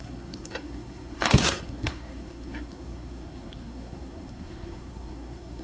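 Pasta sauce glopping from a jar and being worked into spaghetti in an aluminium foil pan with a fork: quiet squishing with a few soft clicks, and one louder crunchy squish about a second in.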